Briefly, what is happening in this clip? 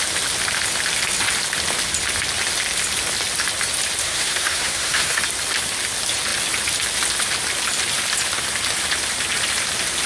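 Small hail and rain falling steadily on a patio, chairs and concrete: a dense, even crackle of countless small impacts.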